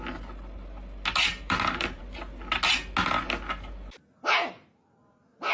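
A small ball rattling and clicking around the metal wire track of a wooden marble-run toy as kittens bat at it, over a low hum. Near the end a dog barks twice, about a second apart.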